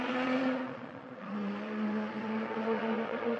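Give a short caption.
Porsche 997 GT3 RS 4.0's flat-six engine through an Akrapovic exhaust. It passes by.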